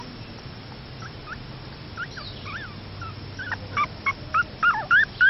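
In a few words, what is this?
puppy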